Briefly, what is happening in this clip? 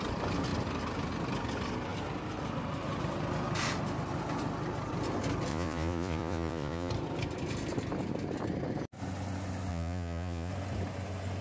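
A tracked rice-transport carrier's engine running.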